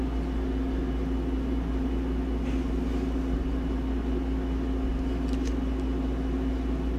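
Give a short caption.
Air conditioner running with a steady hum and a constant droning tone, with a few faint ticks of playing cards being handled.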